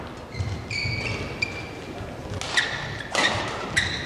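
Court shoes squeaking on the badminton court mat as players move into position, several short high squeaks with a few footfalls.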